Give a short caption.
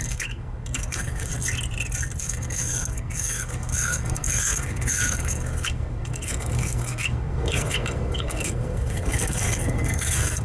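Wire brush of a battery post and clamp cleaner scraping inside a car battery's positive terminal clamp in quick, irregular back-and-forth strokes, scrubbing corrosion off the clamp's inner surface. A steady low hum runs underneath.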